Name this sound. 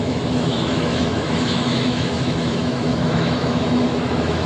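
turboprop aircraft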